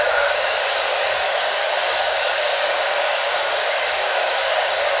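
Steady hiss of receiver static from a Galaxy DX 2547 AM/SSB CB base station radio's speaker: an open channel with nobody transmitting, a thin mid-pitched rush without voices.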